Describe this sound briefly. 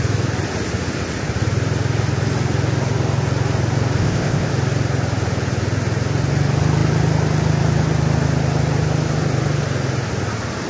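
Steady rush of floodwater flowing over an embankment.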